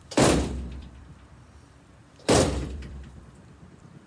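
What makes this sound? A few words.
mallet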